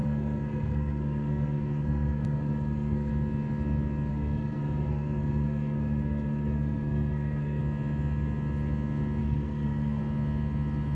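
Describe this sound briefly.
Jet airliner cabin noise in flight: a loud, steady engine drone with a constant low hum that does not change in pitch.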